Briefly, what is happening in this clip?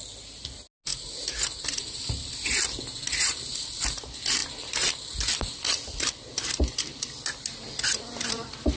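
Knife cutting and stripping the skin off cassava roots.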